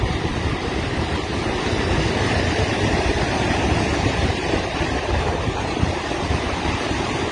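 Storm surf breaking and rushing in during a hurricane, with strong wind rumbling over the microphone, a continuous loud roar.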